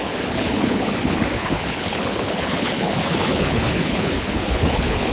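Black Sea surf breaking and washing on a pebble shore, a steady rushing, with wind rumbling on the microphone.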